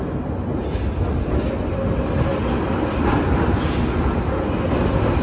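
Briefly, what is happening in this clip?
London Underground Northern line 1995 Stock train running into a station platform out of the tunnel: a dense rumble of wheels on rail that grows louder as it pulls in.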